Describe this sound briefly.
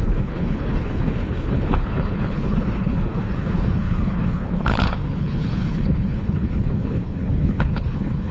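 Wind buffeting the microphone and tyre rumble while riding a bicycle along a concrete road: a loud, steady low rumble.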